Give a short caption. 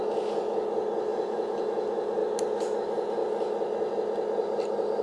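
A steady mechanical hum throughout, with a few faint light clicks as metal hose fittings are handled.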